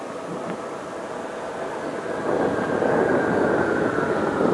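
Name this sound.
RC jet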